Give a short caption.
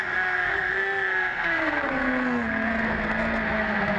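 Racing superbike's engine heard from on board at full race pace.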